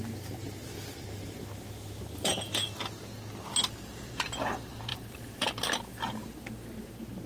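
Scattered sharp clicks and light knocks, several in quick succession from about two seconds in, over a faint low hum.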